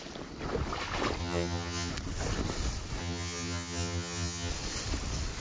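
Wind rumbling on the microphone over a rough rustling noise that grows louder about half a second in, with a few short sharp crackles.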